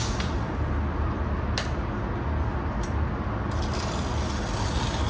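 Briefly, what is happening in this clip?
Hands handling and opening a laptop's cardboard box: a few sharp taps and clicks and a short swish of card or paper.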